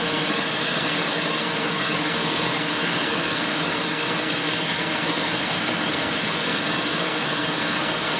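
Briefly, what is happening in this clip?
Mining drill rig's boom-mounted drill boring into the rock-salt face: a loud, steady machine noise that never lets up.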